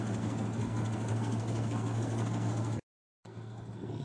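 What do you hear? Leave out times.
New Holland 1545 combine harvester running steadily while harvesting rice, its engine a steady low hum under the clatter of the header and threshing works.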